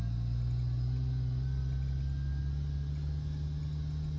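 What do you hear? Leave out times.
Car engine and road noise heard from inside the cabin while driving slowly: a steady low hum that drifts only slightly in pitch.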